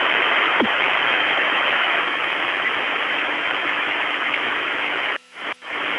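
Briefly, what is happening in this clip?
Steady hiss of static on the Soyuz capsule's air-to-ground radio link.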